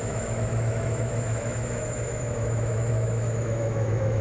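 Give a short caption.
Truck engine and drivetrain running steadily, heard from inside the cab.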